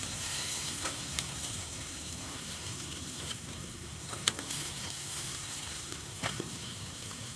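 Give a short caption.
Thick rib steak sizzling on a hot steel grill plate over wood coals as it is cut, a steady hiss with a couple of sharp clicks of the knife.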